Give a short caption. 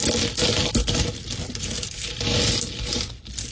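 Costume jewelry being handled.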